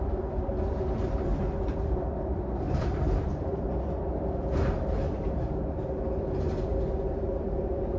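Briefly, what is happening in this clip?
Interior noise on the lower deck of a Scania K280UD double-decker bus cruising on a highway.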